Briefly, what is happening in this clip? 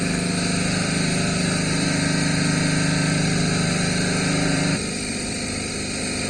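Portable pump set running steadily with an engine-like hum while pumping floodwater out of a flooded building.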